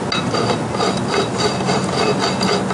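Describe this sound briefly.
Threaded steel pipe being screwed by hand into a galvanized steel pipe fitting.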